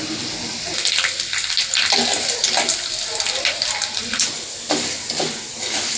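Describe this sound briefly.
Cumin, mustard seeds and split chana and urad dal sizzling in hot ghee in a metal kadai, with a steady frying hiss.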